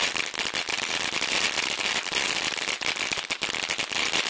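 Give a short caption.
Neon Nights 200-gram consumer firework fountain in its opening glitter phase, spraying crackling stars as a dense, continuous rapid crackle over a hiss.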